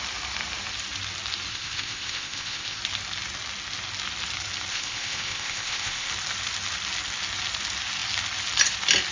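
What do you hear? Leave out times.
Mixed vegetables (cauliflower, broccoli, green beans and onion) sizzling in a hot non-stick pan as they are stirred and tossed with a wooden spatula, a steady frying hiss with a few sharp knocks of the spatula against the pan.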